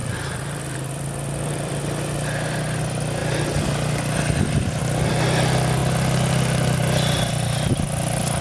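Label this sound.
motorcycle engine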